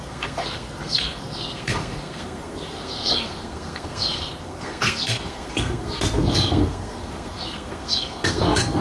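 A small bird chirping over and over, short falling chirps about once or twice a second, with a few sharp metallic clinks of a wire skimmer against the metal pot and tray, the loudest about halfway through and again near the end.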